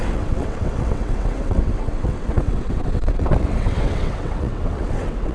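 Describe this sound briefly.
Wind buffeting the microphone on a moving Honda scooter, a loud steady rush, with the scooter's engine and tyre noise underneath.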